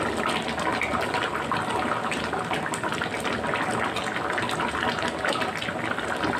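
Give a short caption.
A pan of runny potato masala simmering on the stove while a silicone spatula stirs through it: a steady wet sloshing with small bubbling pops.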